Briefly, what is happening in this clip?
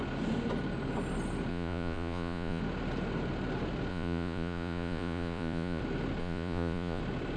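Automated side-loading garbage truck's diesel engine running steadily at the curb.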